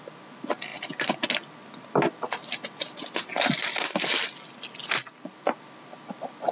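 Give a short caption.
A trading card box and pack being opened and handled: irregular crinkling of the pack wrapper, cardboard rubbing and clicking, and cards sliding against each other, in short uneven bursts.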